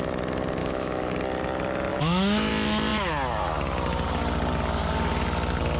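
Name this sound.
chainsaw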